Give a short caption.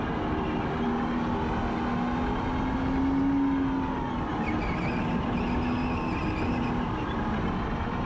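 Go-kart motor running at speed, heard from on board, its pitch rising and falling as the kart speeds up and slows through the corners over a steady rushing noise.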